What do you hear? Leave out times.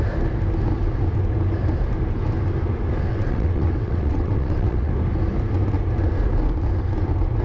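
Steady low rumble of wind and road noise on a bike-mounted GoPro as a road bike climbs a tarmac lane.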